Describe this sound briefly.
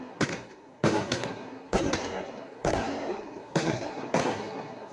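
Caractacus Potts Avengers Barrage Pack fireworks firing shot after shot.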